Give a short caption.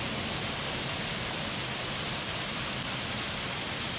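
Small rocky waterfall: white water pouring over boulders with a steady rush.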